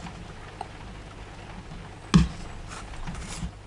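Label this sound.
hand tools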